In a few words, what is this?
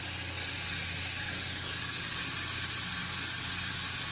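shearing machine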